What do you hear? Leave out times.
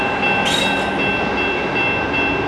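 A commuter train at a station.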